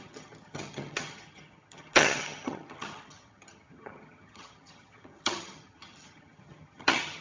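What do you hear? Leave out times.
Plastic front panel and casing of a split air-conditioner indoor unit being handled and unclipped: a string of sharp clicks and knocks.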